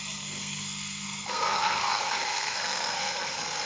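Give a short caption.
A salvaged water-pump electric motor with a drill chuck on its shaft, used as a homemade bench drill, is switched on after a few light taps and runs steadily.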